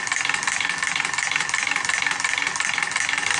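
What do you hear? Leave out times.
Eight JF-0530B 12 V solenoids of a 3D-printed model V8 firing in rapid sequence to turn a printed crankshaft and flywheel: a fast, dense clatter. It grows louder and eases back several times as the throttle pedal speeds it up and lets it slow.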